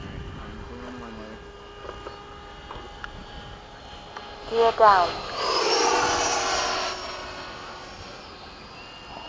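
Electric ducted-fan RC jet making a low pass over the field: its fan whine swells, drops in pitch as it goes by about five and a half seconds in, and fades away.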